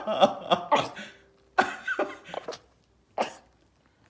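A small dog grumbling briefly, then giving several short, sharp huffs through its nose as it noses under a sofa cushion after a hidden treat.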